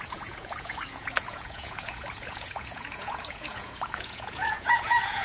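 Water trickling and splashing in a small tiered cement garden fountain, with scattered drips. About four and a half seconds in, a rooster starts crowing in long held notes, and this is the loudest sound.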